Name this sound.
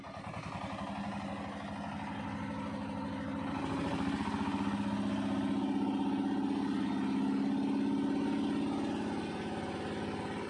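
boat motor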